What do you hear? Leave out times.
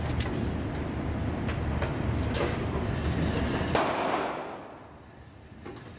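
Pistol shots in an indoor shooting range.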